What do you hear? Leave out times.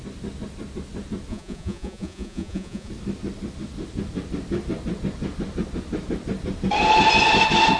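Great Western steam tank locomotive approaching under load, its rhythmic exhaust beats growing steadily louder.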